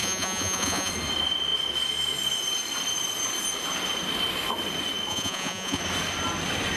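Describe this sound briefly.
Class 60 diesel-electric freight locomotive, with its Mirrlees eight-cylinder engine, running past with a low steady drone.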